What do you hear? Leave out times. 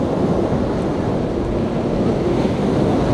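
Rough surf breaking and churning in an inlet, with wind buffeting the microphone.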